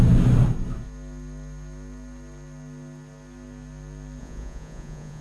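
A loud rushing noise cuts off abruptly about half a second in, leaving a steady electrical mains hum on the audio feed.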